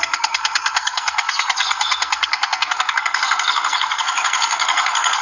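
Toy model single-cylinder diesel engine running steadily, a fast, even clatter as it turns its flywheel and drives a small belt-driven water pump.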